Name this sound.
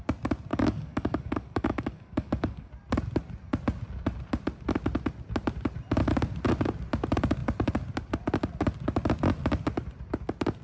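fireworks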